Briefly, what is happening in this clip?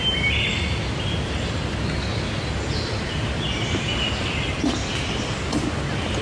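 Woodland ambience.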